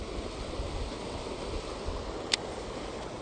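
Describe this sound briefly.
Steady rush of river water tumbling over a rocky cascade.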